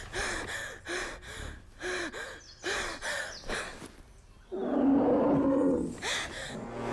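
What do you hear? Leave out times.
A young man panting hard.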